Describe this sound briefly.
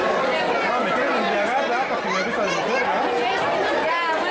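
Crowd chatter: many people talking at once, a steady babble of overlapping voices with no single voice standing out.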